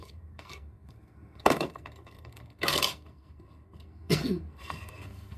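A metal fork and a small pot clattering against a bowl and a ceramic plate as the last of a mixture is scraped out and the pot is set down: three short, sharp clatters, the first about two seconds in.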